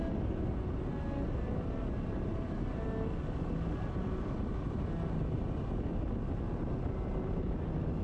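Small motorcycle running steadily while riding along a road, engine noise mixed with wind rushing over the microphone.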